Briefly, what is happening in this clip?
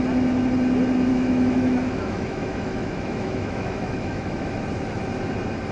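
Hot-rolling mill machinery for rebar running.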